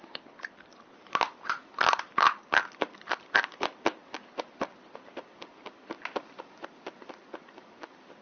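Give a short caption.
Chalk sticks being bitten and chewed: sharp, crackling crunches in irregular bursts.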